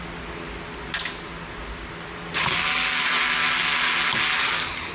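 Small Black+Decker cordless electric screwdriver running steadily for about two seconds as it backs a Torx screw out of a hard drive's circuit board. There is a sharp click about a second in and a few more clicks near the end.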